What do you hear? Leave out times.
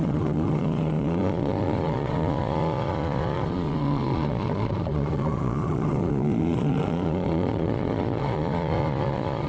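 Racing lawn mower engine at full race pace, revving up and dropping back over and over.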